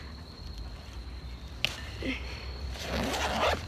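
Zipper on the big pocket of a Franklin softball bag being pulled open: a low scratchy rasp, a sharp click about halfway, and a longer rasp near the end.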